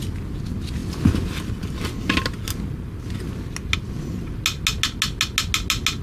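Small metal scooter parts handled by gloved hands: a few light knocks and taps, then a quick, even run of sharp metallic clicks, about nine a second, lasting under two seconds near the end.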